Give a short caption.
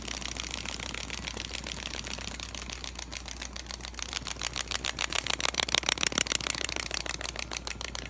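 Several clockwork wind-up toy chicks hopping, their spring-driven mechanisms making a fast, continuous clicking that rises and falls in loudness.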